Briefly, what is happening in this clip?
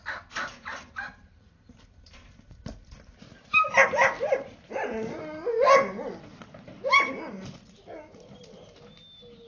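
Domestic turkeys gobbling in rapid rattling runs.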